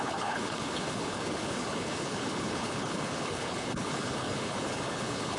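Steady hiss of background noise with no speech. A faint pitched tone stops about half a second in, and a single soft click comes a little over three and a half seconds in.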